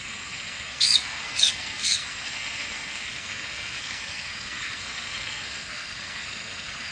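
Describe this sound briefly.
Birds calling at a treetop waterbird colony: about a dozen short, sharp, high calls that drop in pitch, some singly and some in quick runs of two or three, over a steady background hiss.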